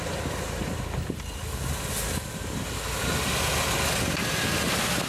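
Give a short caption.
Land Rover Discovery I engine revving and falling back again and again while its tyres spin in deep snow as it tries to drive out.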